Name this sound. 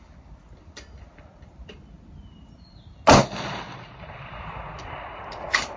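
rifle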